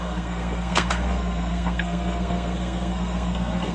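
Fishing boat's engine running steadily while trolling, a constant low drone with wash of water and wind; a single sharp click about half a second in.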